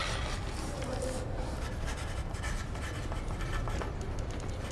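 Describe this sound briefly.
Pen scratching on paper with faint rustling, over a steady low hum of room tone.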